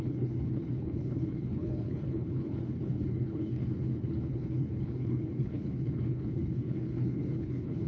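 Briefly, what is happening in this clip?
Jet airliner in flight heard from inside the cabin: the steady drone of the turbofan engines and rushing airflow, with a strong low hum.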